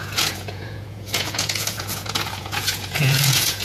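Sheet of paper rustling and crinkling in the hands in several short bursts as it is handled and put down.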